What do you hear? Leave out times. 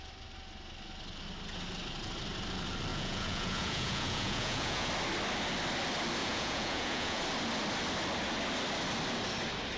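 CC201 diesel-electric locomotive and its long rake of passenger coaches passing close at speed.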